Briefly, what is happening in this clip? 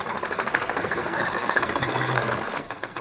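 Small electric motor spinning the beater drum of a cardboard model wheat thresher, running with a fast, even rattle.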